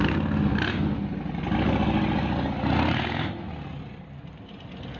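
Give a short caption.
Harley-Davidson Sport Glide (FLSB) V-twin running through TAB Performance slip-on mufflers.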